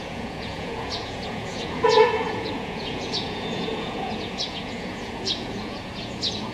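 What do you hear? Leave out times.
Small birds calling outdoors.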